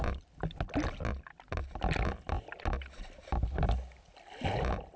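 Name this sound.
water splashing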